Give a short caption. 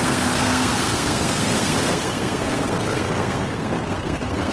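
Honda CB750 inline-four motorcycle engine running under way, buried in heavy wind noise on the microphone.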